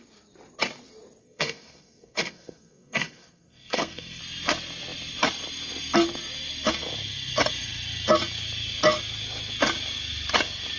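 Wood being chopped with a blade: steady, evenly paced blows, about one every three-quarters of a second. A steady high hum joins in about three and a half seconds in.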